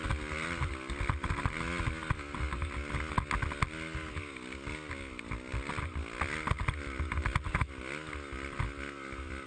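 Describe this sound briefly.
Dirt bike engine running under load as it rides through snow.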